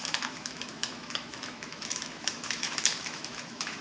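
Large zip-top plastic bag of ice being pressed shut along its seal by the fingers: a run of small, irregular clicks and crackles of the plastic zipper and bag.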